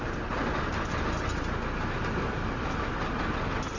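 Steady engine rumble and rushing water noise aboard a sport-fishing boat at sea, with faint crackles now and then.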